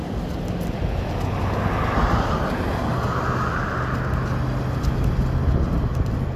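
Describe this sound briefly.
Road traffic: a car passing on the road.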